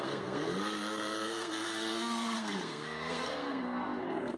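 Honda CR250's two-stroke single-cylinder engine revving hard under load while the rear wheel spins in loose dirt and rocks on a steep climb. The revs rise, hold high, dip briefly and climb again, then cut off suddenly just before the end.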